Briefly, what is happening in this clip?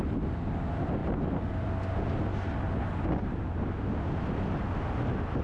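Wind buffeting the microphone of a hood-mounted camera on a moving vehicle, a loud, steady rumble with road and vehicle noise underneath.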